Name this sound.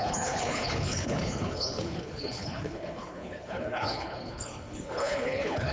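basketball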